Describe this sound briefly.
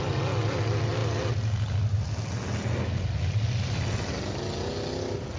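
Engines of several full-size demolition derby pickup trucks running with a steady low rumble.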